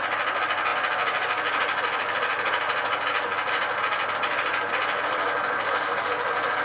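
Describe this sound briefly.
Metal lathe running at its slowest speed while a half-inch machine reamer is hand-fed into the bore of a steel shaft held in the three-jaw chuck, bringing the hole to size. Steady running noise.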